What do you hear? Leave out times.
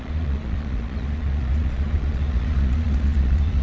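An engine running steadily with a low drone.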